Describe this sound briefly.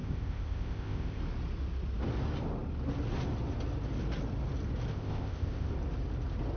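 Bearhawk Patrol's piston engine and propeller running at reduced power through approach and landing, the note shifting a couple of times as the power is changed.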